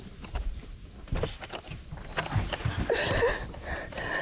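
Irregular knocks and thumps as a man moves about on a fishing boat's deck, with his excited gasping breaths, one drawn out into a wavering whimper about three seconds in, over wind rumble on the microphone.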